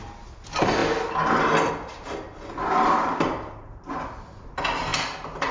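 Three rubbing or scraping strokes, each about a second long and about two seconds apart.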